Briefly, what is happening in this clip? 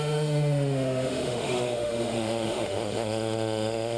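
A racing kart's two-stroke engine at full throttle. It holds a high, steady note down the straight.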